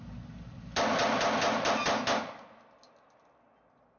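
Seven quick shots from a Llama Minimax .45 ACP compact 1911 pistol, starting a little under a second in and spanning about a second and a half. The pistol cycles every round without a malfunction.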